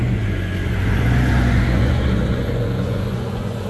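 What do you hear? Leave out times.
4x4 SUV engine pulling hard through a muddy off-road obstacle.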